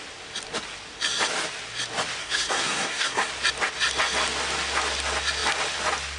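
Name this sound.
sandblaster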